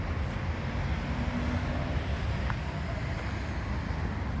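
Steady low outdoor rumble of wind on the microphone and road traffic, heaviest in the bass.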